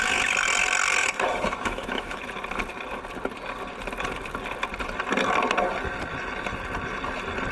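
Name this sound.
bicycle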